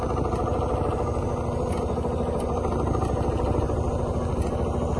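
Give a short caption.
Richpeace CNC quilting sewing machine stitching through leather. After a few clicks.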